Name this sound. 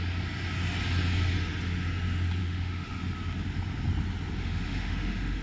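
vehicle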